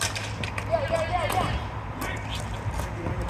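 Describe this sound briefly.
Ball hockey play on a sport-tile rink: scattered sharp clacks of sticks and ball, with players' distant shouts and a steady low hum underneath.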